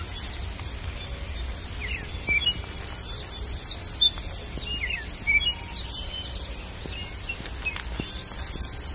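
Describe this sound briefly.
Small birds chirping and calling on and off over a steady low outdoor rumble, with a few sharp clicks.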